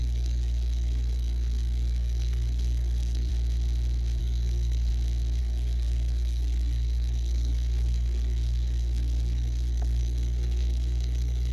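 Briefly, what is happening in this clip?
Aircraft engine and propeller heard from an onboard camera, running steadily in flight with a strong low rumble.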